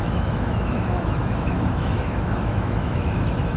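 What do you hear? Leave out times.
Steady low outdoor rumble with short bird chirps repeating over it throughout.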